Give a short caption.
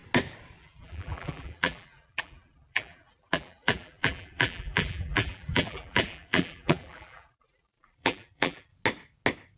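Hatchet chopping at a small upright stick braced on a log.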